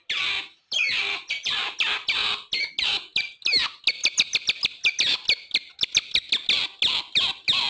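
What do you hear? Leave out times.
Otters calling: rapid strings of high-pitched chirps and squeaks in bursts, broken by a couple of short pauses.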